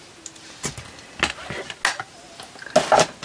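Red rubber stamps being pulled from a clear plastic storage sheet by hand: a few sharp clicks and taps with soft rustling, and a short cluster of handling noise near the end.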